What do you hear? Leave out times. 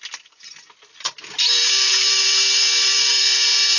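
Scattered clicks and knocks.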